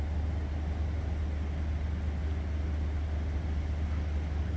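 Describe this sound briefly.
Outdoor city street ambience.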